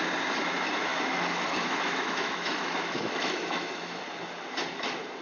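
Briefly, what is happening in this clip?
East Midlands Trains two-car diesel multiple unit running past and pulling away, its engine note and wheel noise fading as it goes.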